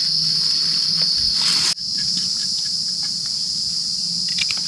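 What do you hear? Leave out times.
Steady high-pitched chorus of forest insects.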